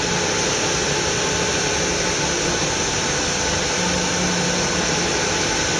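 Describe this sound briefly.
Steady hum and hiss of running machinery.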